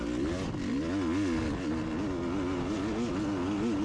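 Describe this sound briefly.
Dirt bike engine running as the bike is ridden.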